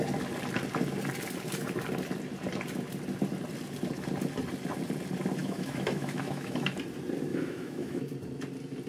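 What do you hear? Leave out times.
A knife chopping through a block of cheese onto a wooden cutting board in separate sharp knocks.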